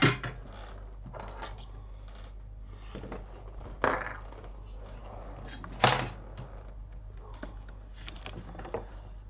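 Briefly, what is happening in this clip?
Scattered knocks and clicks of tools being handled on a repair bench, about half a dozen.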